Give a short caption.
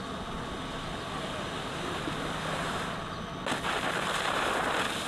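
Wakeboard cutting across the water with a steady hiss of spray and wind.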